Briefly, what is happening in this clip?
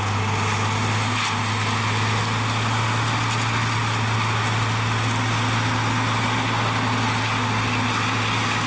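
Variotrac 400 mulcher running flat out, its engine and cutting head making a constant drone with a rough grinding noise as it shreds pine brush.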